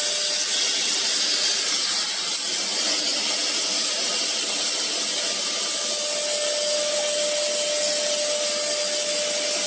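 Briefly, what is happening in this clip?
CNC nesting router's spindle cutting an MDF sheet, with its dust extraction running: a steady, loud hiss of cutting under a high whine.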